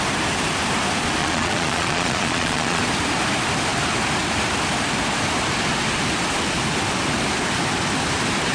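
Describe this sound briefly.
Steady rush of water pouring over a broad, multi-tiered waterfall, holding an even level throughout.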